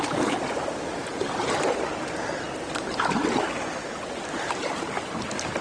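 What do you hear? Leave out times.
Kayak paddling through fast river riffles: a steady rush of moving water.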